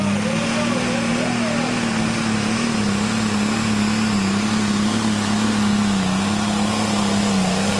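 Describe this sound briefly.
A diesel John Deere 4455 pulling tractor under full load, dragging a sled.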